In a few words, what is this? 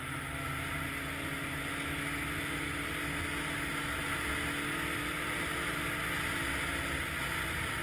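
snowmobile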